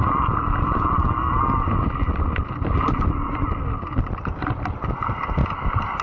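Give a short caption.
Fat-tire electric bike ridden over a rough, overgrown trail: a steady low rumble of tyres and wind on the microphone, and many short clicks and rattles.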